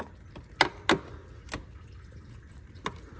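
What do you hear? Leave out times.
Hose being worked free in a truck's engine bay.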